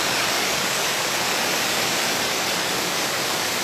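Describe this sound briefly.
Heavy rain falling steadily, an even, dense hiss with no let-up.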